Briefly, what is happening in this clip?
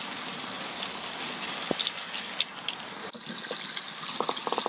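OO gauge model trains running on outdoor garden track.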